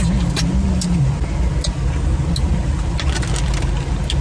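Scattered sharp mouth clicks and smacks of someone chewing shrimp, about seven in all, over a steady low rumble in the car's cabin. A brief hummed 'mm' sounds in the first second.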